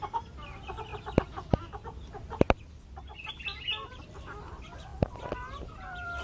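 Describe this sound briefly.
Backyard hens clucking in short, bending calls, with quick runs of high thin peeps from a chick. A few sharp clicks are heard along the way.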